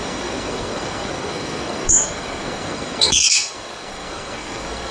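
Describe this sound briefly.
Lovebirds chirping.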